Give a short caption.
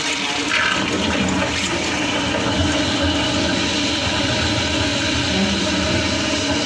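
Tankless commercial toilet flushing: a steady rush of water swirling through the bowl and refilling it.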